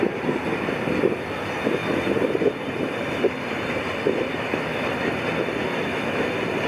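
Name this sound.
train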